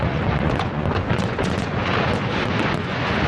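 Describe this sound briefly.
Fireworks display at full intensity.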